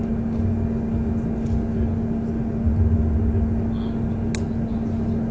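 Steady low machine hum at one unchanging pitch over a faint rumbling background, with a single sharp click about four seconds in.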